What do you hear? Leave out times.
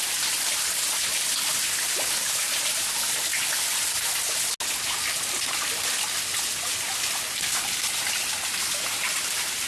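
Steady rain: a dense hiss of many small drops hitting surfaces.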